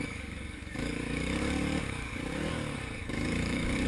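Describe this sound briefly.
Honda XR600R's air-cooled four-stroke single-cylinder engine running under way off-road, its pitch rising and falling as the throttle is opened and rolled off.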